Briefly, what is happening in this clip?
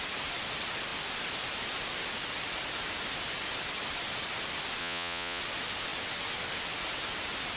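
Loud, steady white-noise static hiss, even and unchanging throughout, strongest in the high frequencies.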